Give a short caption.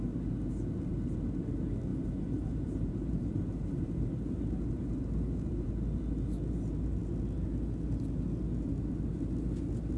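Jet airliner cabin noise during the climb after takeoff: engines and airflow make a steady, deep rumble, heard from inside the cabin.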